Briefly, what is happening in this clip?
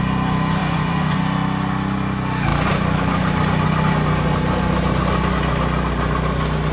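Small petrol engine of a walk-behind hollow-tine core aerator running steadily as the machine punches plugs out of the lawn, its pitch wavering a little, with a few sharp knocks.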